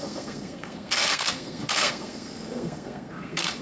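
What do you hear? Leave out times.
Stills-camera shutters firing in four short bursts of rapid clicks over a quiet room background.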